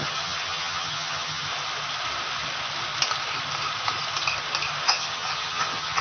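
Onions, garlic and chilli sizzling steadily in hot oil in a metal wok as oyster sauce is added. From about two and a half seconds in, a metal spatula taps and scrapes against the wok as it stirs, in sharp, irregular clicks.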